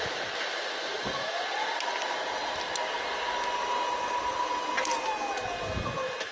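Regional electric multiple unit running away along the line, a steady rushing rumble that drops off near the end. Over it a whine glides up, holds for about three seconds, then glides back down, with a few short high clicks.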